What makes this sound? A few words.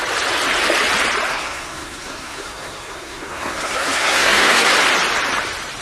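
waves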